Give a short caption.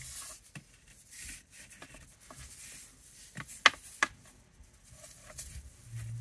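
Twisted natural-fibre rope being handled and worked into a knot: soft, scattered rustling and scratching of the strands against fingers and each other.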